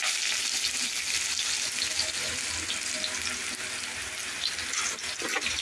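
Sliced onions sizzling in hot oil with whole spice seeds in a kadhai: a steady frying hiss, a little louder just as the last pieces drop in.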